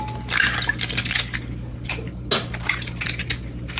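Eggs being cracked by hand over a glass measuring cup. The cup's ring from a tap on its rim fades at the start. Eggshell crackles and clicks as it is pulled apart, with sharp taps about half a second and two and a half seconds in.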